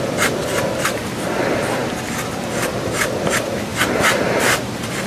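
Hands handling small pieces of polymer clay on a smooth work surface: faint scattered clicks and taps with soft rubbing.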